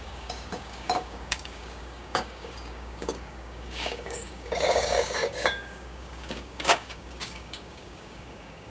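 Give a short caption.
Bisque-fired ceramic bowls and dishes clinking and knocking against each other as they are lifted out of the kiln and set down on a stack. The hits are scattered.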